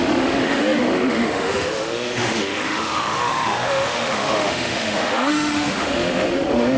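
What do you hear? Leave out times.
Vintage motocross motorcycles racing, several engines overlapping, their pitch rising and falling again and again as they rev up and back off.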